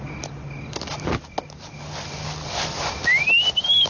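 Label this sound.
whistling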